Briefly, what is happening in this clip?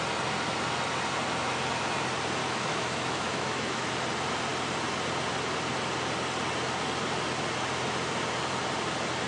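Cabin noise of a Cessna 177RG Cardinal in flight: the 200 hp Lycoming IO-360 four-cylinder engine and propeller drone steadily under a heavy wash of airflow noise, heard from inside the cockpit.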